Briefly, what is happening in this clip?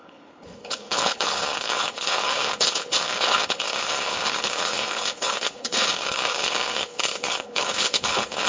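MIG welder arc crackling and sizzling as it lays a continuous seam weld along steel plate. There are two runs.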